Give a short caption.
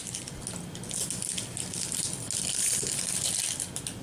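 A small plastic wrapper crinkling as it is worked open by hand, in repeated short bursts of crackle.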